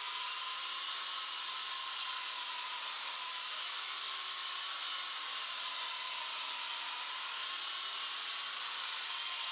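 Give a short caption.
Small electric motors and rotor blades of an indoor radio-controlled toy helicopter running in flight.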